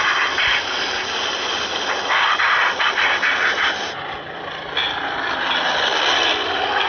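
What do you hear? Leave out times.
Film-soundtrack aircraft engines in a WWII air battle, heard through a television speaker.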